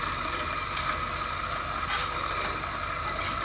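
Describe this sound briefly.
Truck winch running under load, a steady whine over the truck engine's idle as it hauls a rusted truck body on its cable.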